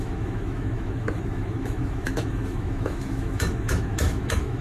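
A spatula stirring salted anchovies frying in a pan, scraping and clinking against the pan, with a quick run of clinks in the second half. A steady low rumble runs underneath.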